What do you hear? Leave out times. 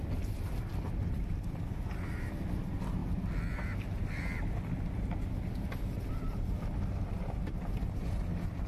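Steady low rumble inside a slowly moving car, with wind buffeting the phone's microphone.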